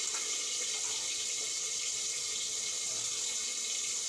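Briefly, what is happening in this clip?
Water running steadily from a tap while raw chicken pieces are washed by hand in a steel bowl, with a few light knocks.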